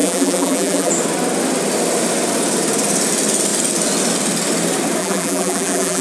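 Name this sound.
go-kart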